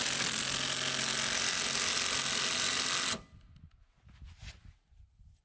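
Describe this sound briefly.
Cordless impact wrench hammering on a gear puller's forcing screw, trying to pull a gear off the conveyor's shaft.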